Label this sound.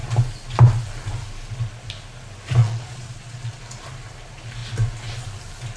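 stirring pan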